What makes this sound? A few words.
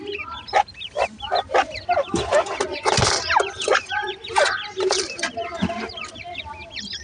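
bird chicks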